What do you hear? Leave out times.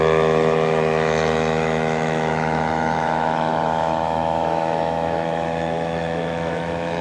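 Radio-controlled model airplane engine passing by with a steady buzz.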